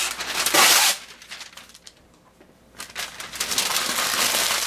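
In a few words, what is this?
plastic bag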